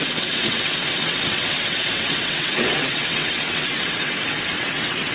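Steady road and tyre noise of a car driving on a wet street, heard from inside the cabin: an even hiss with no clear engine note.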